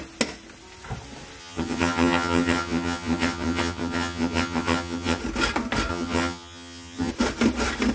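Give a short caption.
Raw potato being grated by hand, rapid rasping strokes against the grater in two long runs with a short break between them.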